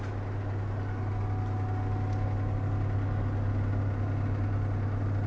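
Electric oven running while it heats up, a steady low hum from its fan that does not change.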